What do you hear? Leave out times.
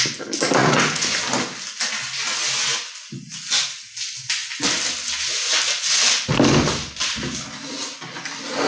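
Plastic shrink wrap crinkling as it is slit with a utility knife and pulled off a cardboard board-game box, a continuous rustle full of small crackles.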